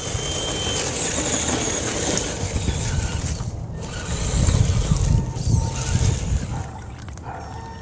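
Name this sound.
RC car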